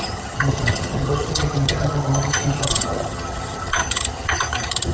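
Ratchet wrench clicking in short quick runs, with sharp metallic tool clinks, as a bolt is turned by hand on a Peugeot 207 1.4 petrol engine during a timing-belt change. The clicks bunch up in the second half.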